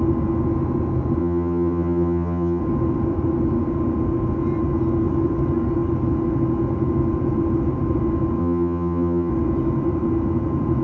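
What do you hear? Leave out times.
Boeing 737-800 cabin noise in flight: its CFM56-7B turbofan engines and the airflow make a steady rumble with two constant hums, a strong low one and a fainter higher one.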